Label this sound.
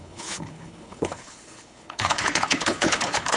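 mechanical keyboard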